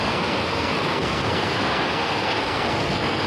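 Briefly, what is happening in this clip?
Torrential rain pouring down: a steady, loud hiss of a heavy downpour.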